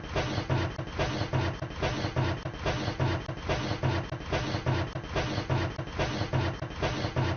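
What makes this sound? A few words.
rhythmic pulse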